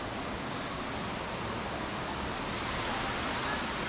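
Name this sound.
noise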